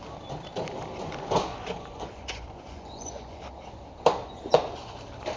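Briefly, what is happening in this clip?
Scattered knocks and clicks of hard objects being handled over a low room hum.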